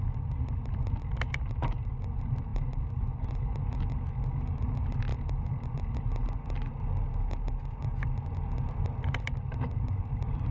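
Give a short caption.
Wind buffeting the microphone of a bike-mounted action camera, with road and tyre rumble from a road bike riding in a pack of cyclists. The low rumble is loud and steady, with a few sharp clicks scattered through it.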